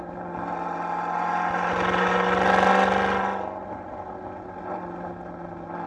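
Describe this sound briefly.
Supercharged C5 Corvette V8 engine running under load on a winding road. Its pitch holds steady for long stretches.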